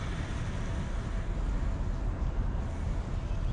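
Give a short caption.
Steady low rumble of a car idling, heard from inside the cabin.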